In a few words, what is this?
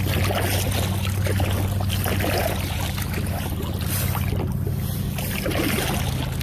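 kayak paddling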